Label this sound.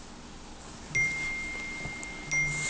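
chime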